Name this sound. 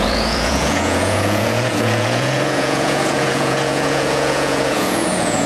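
truck engine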